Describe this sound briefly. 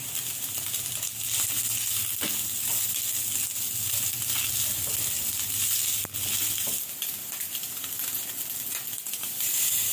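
Chopped onion sizzling as it fries in oil in a non-stick pan.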